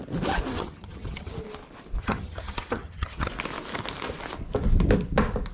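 Crinkling of a small wrapped packet and rustling of a fabric bag as items are handled and stuffed into it, with scattered light clicks and knocks.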